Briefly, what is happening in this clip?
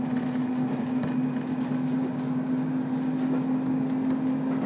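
KiHa 54 diesel railcar running along the line, heard from inside the car.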